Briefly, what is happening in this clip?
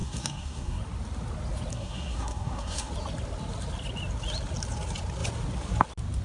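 Rustling and light crackling of long green grass leaves and stalks being handled and tied into a bundle, with scattered small clicks over a steady low rumble.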